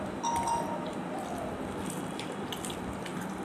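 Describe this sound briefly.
Eating rice by hand from a plate: fingers mixing and scooping rice, with scattered sharp clicks and clinks against the plate.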